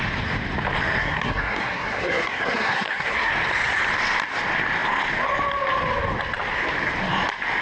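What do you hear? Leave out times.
Ice hockey skate blades scraping and carving the ice, heard close up from a skating player's camera, with occasional sharp clacks of sticks and puck. Faint voices of other players can be heard in the rink.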